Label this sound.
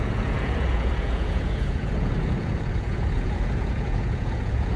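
lorry engine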